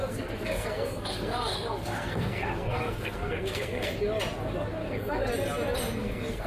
cafe ambience on a sunday morning in autumn.